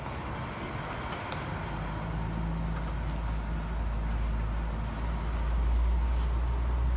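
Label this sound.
truck engine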